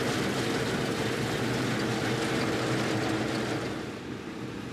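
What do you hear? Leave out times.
Claas Lexion 560 Terra-Trac combine harvester running under load while threshing barley: a steady machine hum with a steady whine.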